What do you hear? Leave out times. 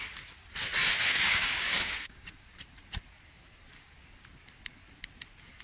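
Dry weeds and brush swishing and rustling as they are pulled up and dragged onto a pile, in about twenty separate strokes.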